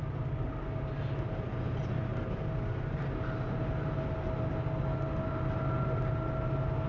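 Steady rumble of an HO-scale model Amtrak passenger train running along the track, with a constant hum over it, growing a little louder as the train approaches.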